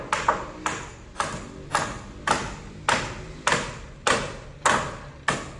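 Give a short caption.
Hammers striking nails into 2"x3" timber purlins on wooden rafters.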